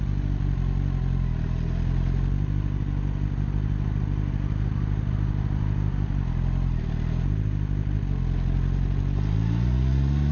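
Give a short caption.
Suzuki GSX-S1000F's inline-four engine running steadily at low speed.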